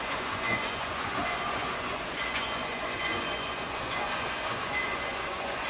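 On3 narrow-gauge model train running on the layout, a steady, even mechanical noise with faint high tones and no distinct strokes.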